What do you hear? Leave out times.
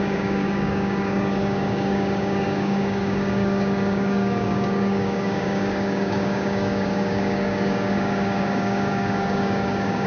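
Jaguar rotary screw air compressor running steadily under power: a constant machine drone with several steady whining tones above it.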